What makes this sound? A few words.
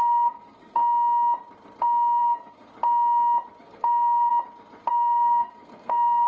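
level crossing alarm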